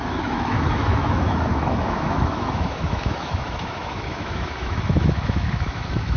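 125 cc motorbike engine running at idle, a steady low rumble, with a louder swell about four and a half seconds in.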